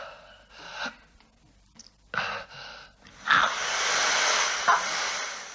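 A man breathing in ragged gasps: a few short, shaky breaths, then a louder, harsh breath drawn out for about two seconds near the end.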